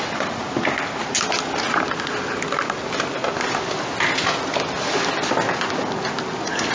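Footsteps crunching on a debris-covered floor: scattered faint clicks and crackles at an uneven pace, with a short hiss near the end.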